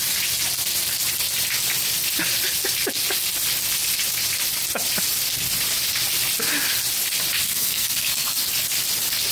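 Steady rain falling on standing water over a flooded yard, an even hiss, with a few sharp taps, the loudest about halfway through.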